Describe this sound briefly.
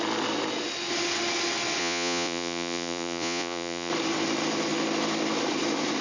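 Drill press running with a bit cutting a slot in a wooden board: a steady motor hum with the rasp of the bit chewing through the wood, changing abruptly several times.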